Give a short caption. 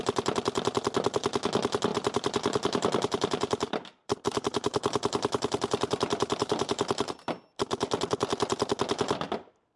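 DLX Luxe IDOL electropneumatic paintball marker firing in long rapid strings.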